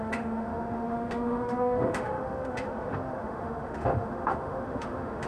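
Two sharp knocks about three and a half seconds in, half a second apart, as the driver climbs out of a stopped Star Mazda open-wheel race car's cockpit. Light scattered clicks run over a steady hum.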